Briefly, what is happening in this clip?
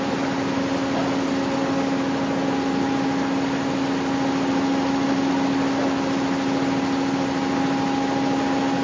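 Kubota single-cylinder diesel engine running steadily, driving the spinning drums of an abaca decorticating machine, a constant hum of several pitches.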